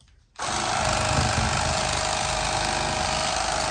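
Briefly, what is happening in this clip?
Cordless battery-powered electric fillet knife running as it cuts through a fish, its reciprocating serrated blades buzzing with a steady whine. It runs in three long stretches.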